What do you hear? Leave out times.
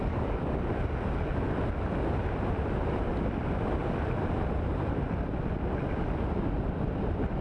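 Steady wind rush on a helmet-mounted microphone while riding a Honda ST1300 touring motorcycle, with the bike's engine and tyre noise underneath. The mic's lost windsock has been replaced with an improvised one.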